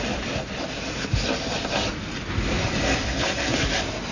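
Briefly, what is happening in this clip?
A hand rubbing across an inked copper etching plate, wiping it for printing: uneven dry rubbing strokes with a few light clicks.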